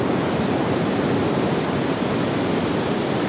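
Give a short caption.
Ocean surf breaking and washing onto a sandy beach: a steady rush of waves that swells and eases a little.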